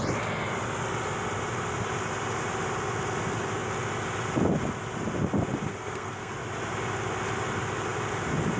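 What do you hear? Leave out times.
1976 New Holland 1530 combine harvester running steadily while harvesting: a continuous drone of engine and threshing machinery.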